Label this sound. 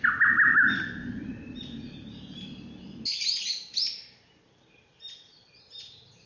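cuckoo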